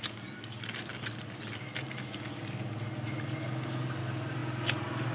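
A low, steady motor hum, like a nearby vehicle engine running, growing louder from about halfway through, with a few faint clicks as a drink is sipped through a straw from a plastic bag.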